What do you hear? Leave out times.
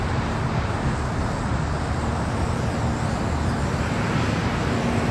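Garden hose spraying water over a car's hood and windshield in a steady hiss, rinsing the car down before it is soaped and washed.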